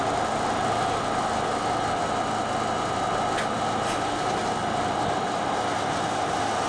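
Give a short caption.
Steady hum of an R32 subway car's onboard equipment heard inside the car.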